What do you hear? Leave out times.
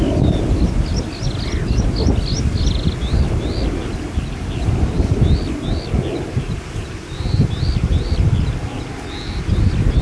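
Wind buffeting the microphone, with small birds chirping.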